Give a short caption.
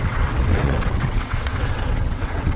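Wind buffeting the microphone of a mountain bike's ride camera, over the hiss and crunch of tyres on loose dirt and gravel and occasional knocks and rattles from the bike.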